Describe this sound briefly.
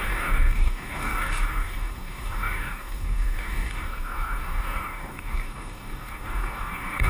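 Skis hissing and scraping over snow during a downhill run, mixed with wind on the microphone.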